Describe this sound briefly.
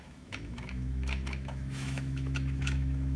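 Light clicks and taps of fingers handling the servos and plastic parts in the radio tray of a 1:8 nitro RC short-course truck.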